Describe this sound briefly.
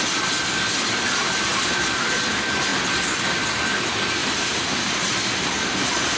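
Covered hopper cars of a freight train rolling past close by: a steady rush and rumble of wheels on rail, with a thin high tone held throughout.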